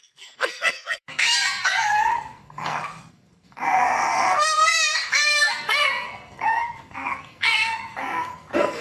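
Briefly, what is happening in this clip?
A puppy whining and yapping in a run of short cries that waver in pitch.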